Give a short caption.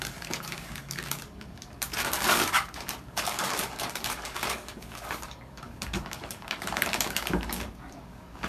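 Plastic foil packs crinkling and cartons rustling as they are handled and taken out of a cardboard box: an irregular run of crackling and clicking.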